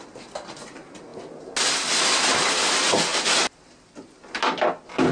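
Aerosol spray can hissing in one steady burst of about two seconds that starts and stops sharply, among light knocks and clicks of things being handled and set down.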